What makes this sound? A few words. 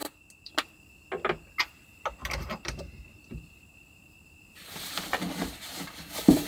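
toothbrush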